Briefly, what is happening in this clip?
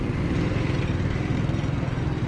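Busy road traffic running steadily.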